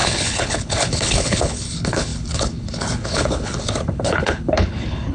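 A folded slip of paper being unfolded by hand, crinkling in a string of short, irregular crackles.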